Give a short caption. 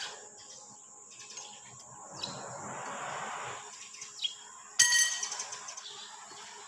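Irregular sharp metal knocks and clanks as steel parts of a differential gear housing are struck with a hammer and handled during assembly.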